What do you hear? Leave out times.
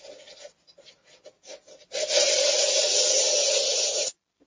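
Small metal clicks and scrapes as a tin-toy clockwork motor's spring mechanism is handled.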